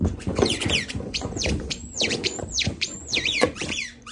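Squeaky dog toy squeaking over and over, about two squeaks a second, each a high-pitched note sliding downward.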